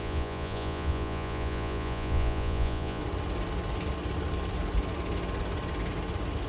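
Cine film projector running steadily: an even mechanical whirr with a fast, regular rattle from the film-transport mechanism and a faint steady tone.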